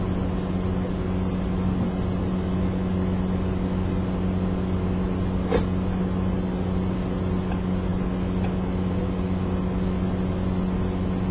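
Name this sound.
electrical hum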